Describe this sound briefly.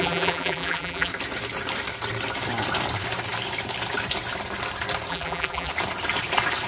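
A steady stream of pumped water gushing from a hose into a part-filled plastic drum, filling it.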